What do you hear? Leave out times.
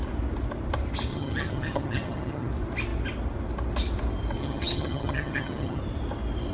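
Pileated woodpecker pecking at a tree trunk: irregular sharp knocks in short loose clusters with pauses between, over other birds chirping and a steady high insect drone.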